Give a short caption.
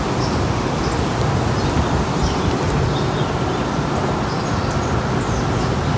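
Outdoor ambience: a steady low background noise with scattered short, high bird chirps.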